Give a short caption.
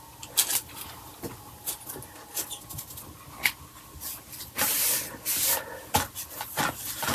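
Paper rustling, with light taps and scrapes, as hands lay paper cut-outs onto a collage page and smooth them down by hand.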